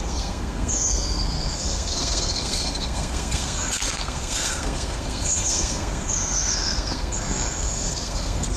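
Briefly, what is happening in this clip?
Small birds chirping and singing in woodland over a faint steady low background noise.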